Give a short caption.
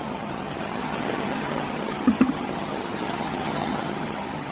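Sea waves breaking and washing in over rocks on the shore, a steady surf noise.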